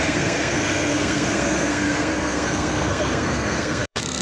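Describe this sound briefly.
Steady traffic and road noise heard while riding an electric bike through city traffic, with the engines of nearby motorcycles and auto-rickshaws.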